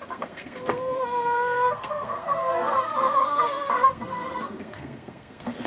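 Domestic chickens making drawn-out clucking calls, several voices overlapping, from about a second in until near five seconds, then fading.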